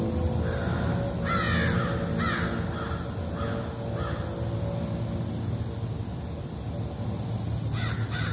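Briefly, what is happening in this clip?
Birds giving harsh, repeated alarm calls, the mobbing racket set off by a black bear in their tree.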